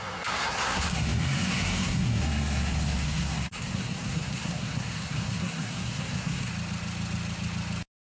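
2012 Mazdaspeed3's turbocharged 2.3-litre four-cylinder engine starting: a short crank about half a second in, catching with a flare of revs, then dropping to a steady idle about three and a half seconds in. The sound cuts out to silence twice, briefly, near the end.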